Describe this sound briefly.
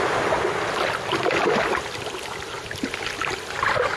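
Kayak paddling.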